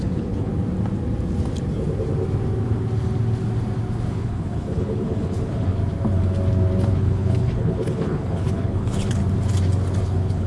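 A steady, low mechanical drone with a few steady tones above it, growing stronger about halfway through.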